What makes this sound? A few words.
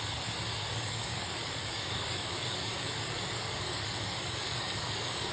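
jet engine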